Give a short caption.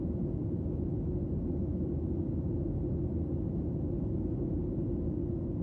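Steady low rumble of engine and airflow noise inside the cabin of a Boeing 737-800 in flight, from its CFM56-7B engines.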